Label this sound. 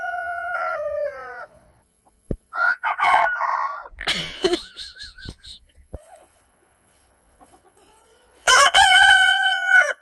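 rooster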